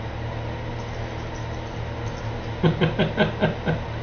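Steady low room hum. About two and a half seconds in comes a short run of quick, quiet voiced syllables from a man.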